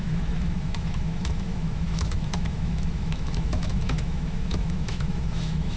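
Typing on a computer keyboard: irregular keystroke clicks, over a steady low hum.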